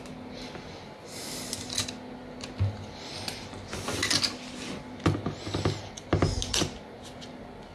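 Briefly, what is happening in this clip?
Small clicks and taps of a precision screwdriver and plastic phone parts as a smartphone's inner plastic frame is screwed down and pressed into place.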